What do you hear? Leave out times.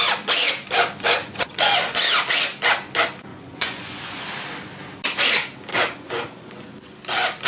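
Cordless drill-driver run in many short bursts, tightening hex-head bolts through aluminium rails into plywood while a wrench holds the nuts.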